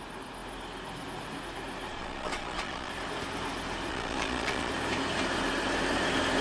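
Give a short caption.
DB class 612 diesel multiple unit passing.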